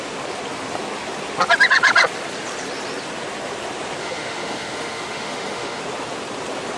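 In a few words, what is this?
goose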